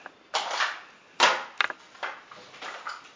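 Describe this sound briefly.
Groceries handled and put down on a wooden table: a plastic tub, a bunch of bananas and a carton knocked, rustled and slid, giving a dozen or so short clacks and scrapes at an uneven pace.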